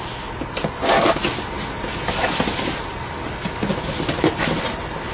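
Cardboard shipping box being handled and opened by hand: rustling and scraping, with a few light knocks and clicks.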